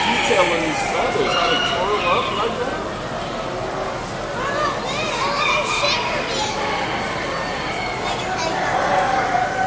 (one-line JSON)
{"title": "Kansas State Fairgrounds, E 20th Ave, Hutchinson, KS, USA - Northeast Corner, Poultry Building", "date": "2017-09-09 16:08:00", "description": "A man and children admire fantail and frillback pigeons. Other poultry are heard in the background. Stereo mics (Audiotalaia-Primo ECM 172), recorded via Olympus LS-10.", "latitude": "38.08", "longitude": "-97.93", "altitude": "469", "timezone": "America/Chicago"}